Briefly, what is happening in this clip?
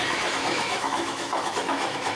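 Badger-hair shaving brush whipping lather in a hard plastic shaving bowl: a steady wet swishing and rubbing.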